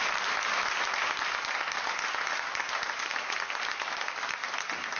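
Audience applauding steadily, the many claps easing slightly toward the end.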